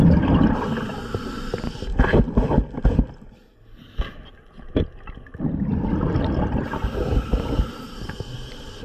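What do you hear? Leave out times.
Underwater water noise, swishing and gurgling around the camera in two surges with a quieter lull between, with scattered sharp clicks.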